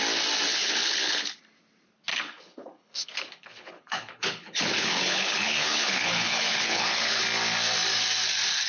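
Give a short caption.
Cordless power tool spinning a 10 mm socket to back out bolts.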